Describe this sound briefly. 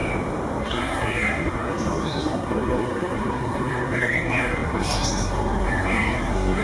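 Common blackbird singing.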